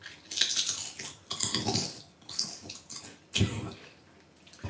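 A crisp snack chip being bitten and chewed right at a handheld microphone: a run of crackly crunches over the first two seconds, then a few shorter crunches.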